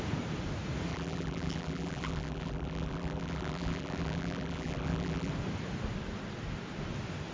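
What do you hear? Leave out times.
Sea surf washing against a rocky shore in uneven swells, with wind rumbling on the microphone.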